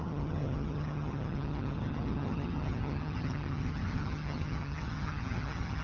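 Wind rumbling over a phone microphone, a steady rushing noise with stronger gusts buffeting the mic near the end.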